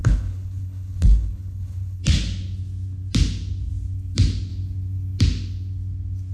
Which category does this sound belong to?
Sound effects > Natural elements and explosions